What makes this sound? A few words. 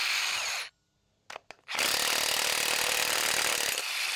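power tool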